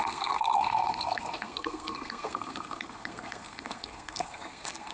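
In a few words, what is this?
liquid pouring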